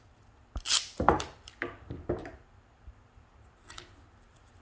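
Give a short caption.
Duct tape ripping.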